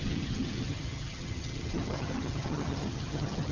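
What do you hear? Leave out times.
Recorded rain ambience: steady rain with a constant low rumble underneath.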